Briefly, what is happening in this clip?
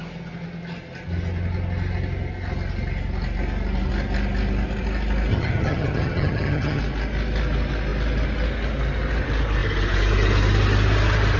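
Massey Ferguson 1105's six-cylinder Perkins diesel engine running as the tractor pulls out and drives past, taken gently to warm the engine before an oil change.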